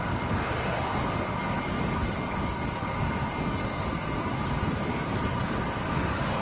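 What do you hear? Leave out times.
Strong wind buffeting the microphone of a camera on a moving road bike: a loud, dense rumble that never lets up, with a faint steady whine above it.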